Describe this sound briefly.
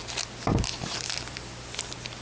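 Shiny foil wrapper of a hockey card pack being torn open and crinkled.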